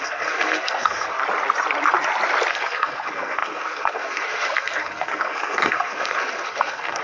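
Kayak paddling: steady splashing and trickling of water from the paddle blades, with many small drips and clicks. About five and a half seconds in there is one louder thump.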